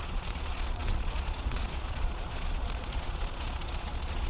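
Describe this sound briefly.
Raindrops pattering on a car's Rain-X treated windshield over a steady low rumble of tyres on a wet highway, heard from inside the cabin of a 2010 Toyota Camry at highway speed.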